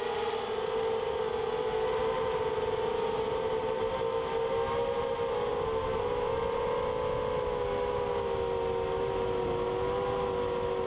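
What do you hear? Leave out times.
Hexacopter's six 2300 kV brushless motors and propellers whining steadily, several close pitches sounding together.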